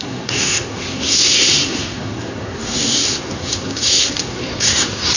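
A Sharpie marker drawn along a wooden ruler across paper in two strokes, about one and a half and three seconds in, with a few light taps of the ruler and pen around them.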